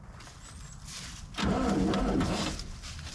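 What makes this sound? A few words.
engine starter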